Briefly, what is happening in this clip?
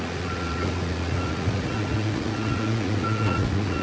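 Heavy diesel engines of a logging skidder and a truck-mounted log loader running.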